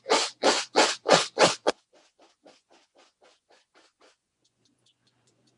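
Paintbrush bristles loaded with oil paint scratching down a stretched canvas in short strokes: seven firm strokes at about three a second, then a run of much fainter, quicker strokes that die away about halfway through.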